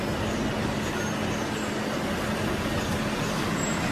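Steady street traffic noise with a low, even engine hum.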